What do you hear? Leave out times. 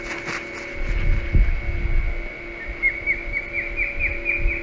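Adult osprey giving its alert call.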